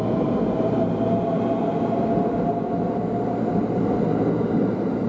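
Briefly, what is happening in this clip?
JR 521 series electric multiple unit running along the platform past the listener.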